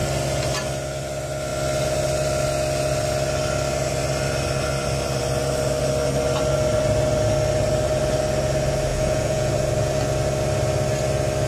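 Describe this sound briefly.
Steady hum and whine of a running motor.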